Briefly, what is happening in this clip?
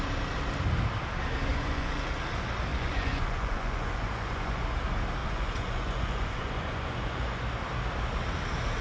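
Steady rumble of distant road traffic.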